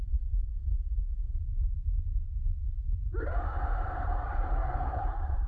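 Steady low rumble of a car cabin. About three seconds in, a man gives a long, raspy growl lasting about two and a half seconds.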